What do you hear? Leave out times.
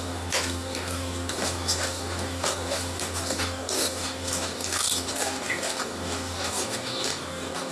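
Handling and eating food from ceramic bowls on a floor: fingers working through food and vegetables, with several sharp clinks of dishes. A steady low hum runs underneath.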